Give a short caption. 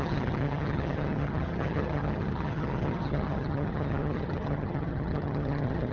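Heavy, steady wind rumble buffeting the microphone of a camera on a moving bike, mixed with road and passing-traffic noise.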